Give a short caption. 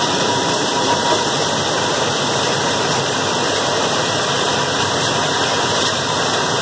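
2005 Hobart CNA-S conveyor dishwasher running: a loud, steady rush of water spraying inside the wash chamber along with the machine's running noise.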